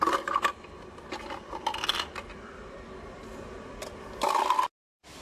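Small hard plastic toy pieces clattering and rattling in short bursts as a toy food container is shaken and knocked on a play table. The sound cuts out abruptly near the end.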